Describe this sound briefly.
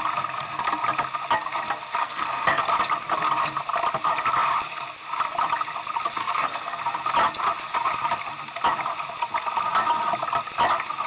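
Wind and water rushing past a small Sunfish sailboat under way in strong wind: a steady, loud rush that surges and dips irregularly.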